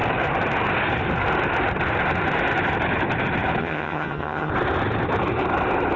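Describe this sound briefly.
Strong wind rushing over the camera microphone.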